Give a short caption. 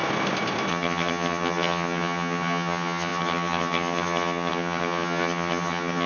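Loud, steady ship's engine-room machinery noise: a dense hum with a high whine held on one pitch.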